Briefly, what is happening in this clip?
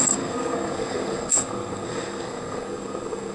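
Magnetic ballast of a worn-out 20 W fluorescent tube humming steadily.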